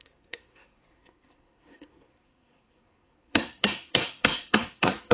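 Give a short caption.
Claw hammer driving nails into a cedar fence-board birdhouse roof.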